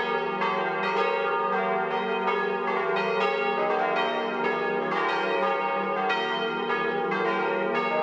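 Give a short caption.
Swinging church bells from a five-bell diatonic set in E-flat, pealing together in a dense stream of overlapping strokes.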